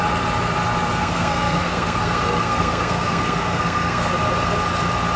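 Wire drum of a fast-wire molybdenum EDM spinning in high-speed mode as it travels back toward its right-hand limit: a steady mechanical hum with a thin, constant high whine.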